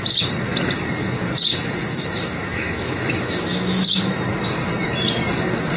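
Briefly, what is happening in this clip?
European goldfinches giving short, high chirping calls, scattered and irregular, a few louder than the rest.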